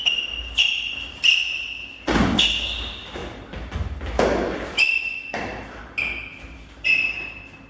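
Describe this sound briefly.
Training sabres clashing in a rapid exchange: about ten sharp strikes, each with a short bright ring.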